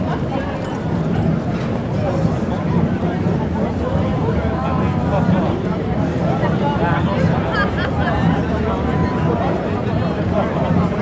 Jean Jaurès, All. du Président Franklin Roosevelt, Toulouse, France - covid 19
anti health pass event Toulouse Center
covid 19